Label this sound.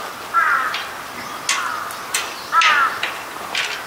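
animal call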